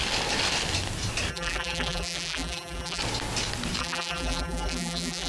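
Cotton-gloved fingers rubbing and shifting on the paper pages of a small 1709 book: a soft rustling, with a few sharp little ticks partway through.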